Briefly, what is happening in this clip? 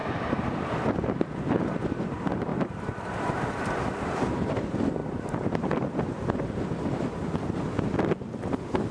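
Twin-engine jet airliner on final approach to land.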